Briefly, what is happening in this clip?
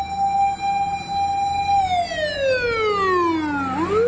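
Fire engine sirens: first a single wailing tone that holds.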